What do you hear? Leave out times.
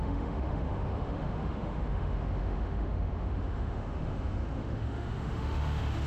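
City road traffic: motor vehicles pass with engines running and tyre noise over a steady low rumble, with several swelling up and fading as they go by.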